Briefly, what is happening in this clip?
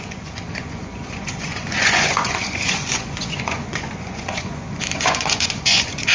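Plastic packaging crinkling and crackling as it is pulled and torn off a small block, in scattered sharp crackles.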